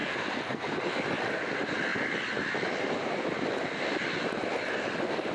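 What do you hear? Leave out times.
Twin-engine turboprop airliner's engines running as it approaches, mixed with steady wind noise on the microphone.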